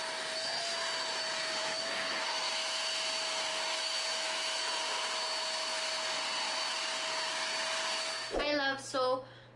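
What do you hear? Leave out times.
Handheld vacuum cleaner with a crevice nozzle running steadily, a high motor whine over a rush of air, as it picks up bits of leaves and flowers from carpet and upholstery.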